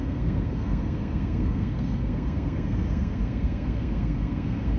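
Steady low rumble of engine and airflow noise inside the cabin of an Airbus A321 airliner on approach, with its flaps extended.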